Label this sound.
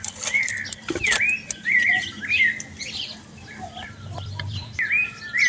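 bird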